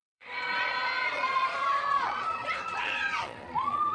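Cheer squad of students shouting a cheer chant together, starting abruptly just under half a second in, with long drawn-out calls that rise and fall in pitch.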